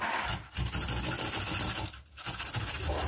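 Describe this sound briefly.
Garlic cloves being grated.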